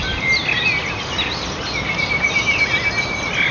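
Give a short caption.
Several songbirds singing and calling at once, a busy mix of short chirps and trills.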